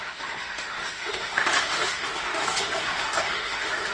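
Hot oil in a stovetop pot sizzling hard as sprigs of fresh parsley are dropped in to fry, with sharp crackles and pops throughout.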